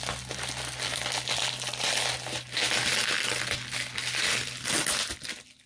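Crinkly plastic packaging being handled and unwrapped by hand, a dense crackling that grows louder in short spells around the middle and thins out near the end.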